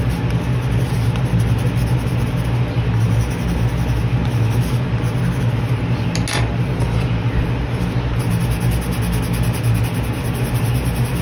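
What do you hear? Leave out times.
Coloured pencil scratching steadily on watercolour paper as it colours, over a low steady hum.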